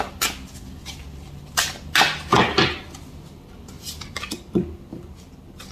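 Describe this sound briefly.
A tarot deck being handled.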